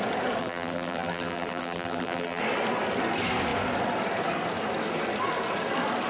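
Steady splashing and trickling of fountain water falling into a pond.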